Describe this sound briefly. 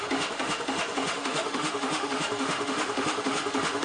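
Old single-cylinder Deutz stationary diesel engine running steadily with an even, rapid beat, its belt pulley turning without load.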